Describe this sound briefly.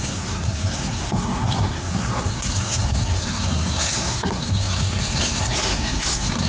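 Long-tailed macaques moving about in dry leaf litter and among thin saplings: scattered rustles, crackles and snaps of dry leaves and twigs.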